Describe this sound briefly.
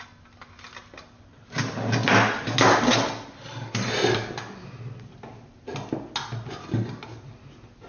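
Thin sheet-metal parts being bent, handled and slid across a workbench with gloved hands and a hand tool: a string of scrapes, clicks and light rattles, coming in several louder noisy stretches.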